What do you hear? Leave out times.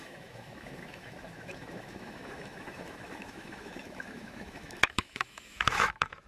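Underwater ambience picked up by a camera in a dive housing: a steady crackling hiss.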